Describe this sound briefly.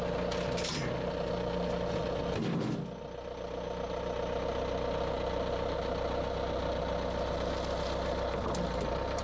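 Skid steer's diesel engine running steadily as the machine backs down off a trailer.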